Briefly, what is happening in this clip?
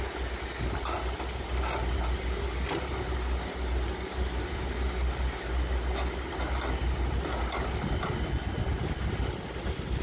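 Diesel engines of Volvo crawler excavators running steadily under load while digging, with scattered clicks and knocks.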